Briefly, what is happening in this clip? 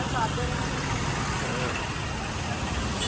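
Road traffic: a steady motor-vehicle engine rumble.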